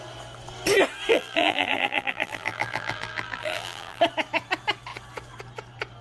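A person laughing hard in a long run of rapid pulses starting about a second in, then a second burst of laughter about four seconds in, over a steady low hum.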